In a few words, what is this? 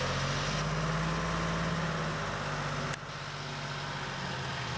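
truck engine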